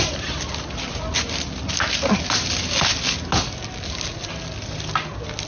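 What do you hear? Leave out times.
Dry broom straw crackling and rustling as a bundle is handled and bound onto a wooden broom stick, with many sharp clicks and snaps and stretches of denser rustling.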